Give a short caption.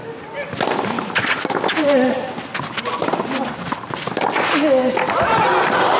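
Tennis rally on a clay court: a quick run of sharp pops from racket strings hitting the ball, with a few faint voices in the stands.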